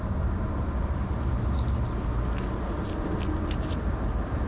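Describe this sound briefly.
A steady low engine rumble with a faint hum, with a few light clicks on top.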